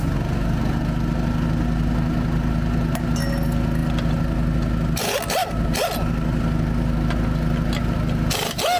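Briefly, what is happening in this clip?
Pneumatic impact wrench firing several short bursts on a trailer wheel's lug nuts, over a steady engine drone.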